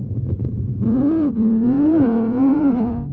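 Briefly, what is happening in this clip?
Rally car engine running hard in desert sand.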